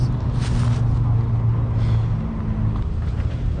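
A steady low engine hum runs throughout. About half a second in there is a brief rustle, like a plastic bag being handled.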